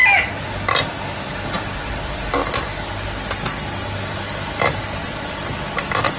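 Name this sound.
rooster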